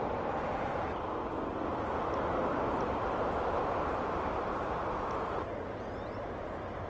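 Steady outdoor background rumble with no distinct source, changing level abruptly twice, with a few faint high chirps.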